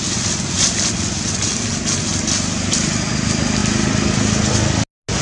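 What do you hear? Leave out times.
Steady outdoor background noise with a low rumble and a few faint ticks and rustles, such as dry leaves being disturbed.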